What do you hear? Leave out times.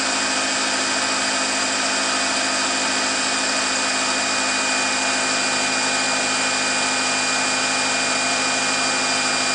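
Philips VR550 VHS deck, top cover off, fast-winding a TDK E300 cassette.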